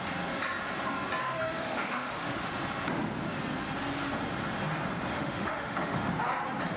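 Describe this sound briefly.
Volvo EC 950F demolition excavator's diesel engine running under load, with sharp metallic clanks and crunches as its scrap shear bites into and tears scrap.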